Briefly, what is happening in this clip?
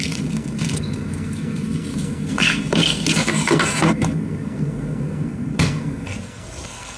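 A run of cooking sounds in quick succession.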